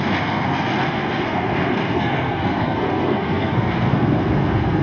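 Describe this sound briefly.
Airbus A320-232 jet engines (IAE V2500 turbofans) at takeoff thrust: a loud, steady jet engine noise through the takeoff roll and climb-out, swelling slightly as the aircraft climbs away.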